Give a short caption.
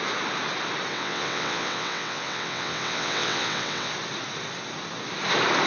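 Small sea waves breaking and washing up a sand beach.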